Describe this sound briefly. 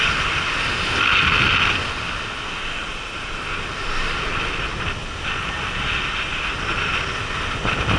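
Steady rush of airflow over the microphone during a fast speedflying flight.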